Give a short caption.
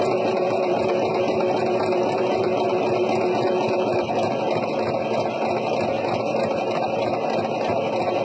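Electric domestic sewing machine running steadily at speed, stitching the rows of topstitching through a bucket hat's brim.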